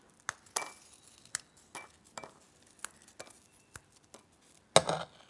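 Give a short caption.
Lotus speculoos cookies snapped and crumbled by hand into small glass tumblers, with many short crackles, a plastic wrapper crinkling and crumbs clinking on the glass.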